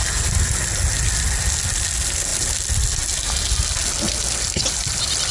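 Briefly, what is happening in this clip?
Sow rooting with her snout in a muddy puddle, the water sloshing and trickling over a steady background noise.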